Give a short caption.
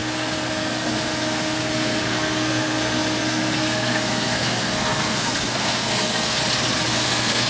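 Combine harvester running steadily while harvesting.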